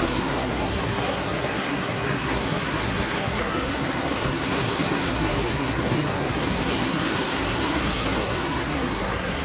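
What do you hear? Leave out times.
Steady whirring of a Huina remote-control toy excavator's electric motors as it swings its arm and scoops sand, with the wash of surf behind it.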